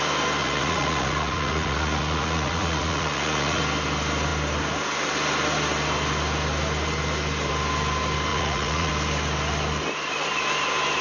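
Fire engines running steadily at high idle, their engines driving the pumps that supply the hoses and the aerial ladder's water stream. It is a loud, even drone that dips briefly twice, and a faint wavering whine comes in near the end.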